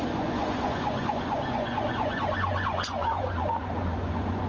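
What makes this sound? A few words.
police siren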